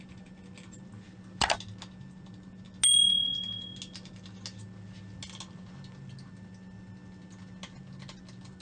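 Precision screwdriver taking out the hard-drive screws in a laptop chassis: a sharp click about one and a half seconds in, then a metallic clink that rings briefly, with faint small ticks of the driver tip and screws after it.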